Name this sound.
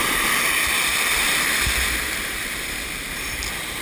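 ocean surf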